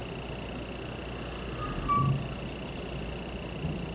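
Dry-erase marker drawn across a whiteboard, giving a brief thin squeak about two seconds in, over a steady faint high-pitched whine and low room tone.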